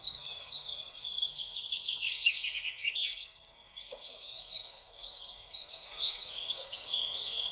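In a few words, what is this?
birds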